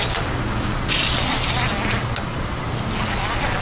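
Insects calling with a steady high-pitched drone, with two sharp clicks and a couple of brief soft hissy rustles as a fishing reel is worked to bring in a hooked catfish.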